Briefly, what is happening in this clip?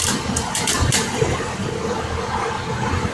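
Light clicks and taps.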